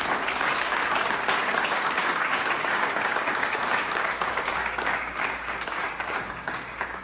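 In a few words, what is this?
applause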